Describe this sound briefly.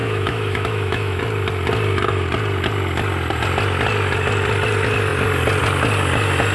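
1999 Mariner 40 hp two-stroke outboard motor running steadily with its cowling off.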